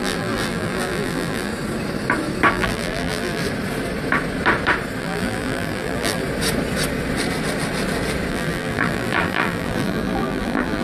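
Sharp metallic clinks and knocks, hard objects striking metal in short groups of two or three, over a steady background noise.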